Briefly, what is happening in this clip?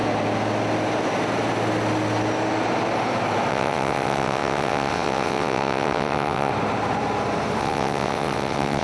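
Diesel engines of a beet-hauling lorry and farm tractors running steadily, a continuous low drone.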